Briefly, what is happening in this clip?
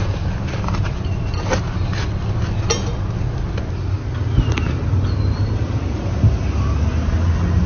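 Ford F-550 truck idling, a steady low hum, under scattered clicks and rustles of gear being handled in the cab.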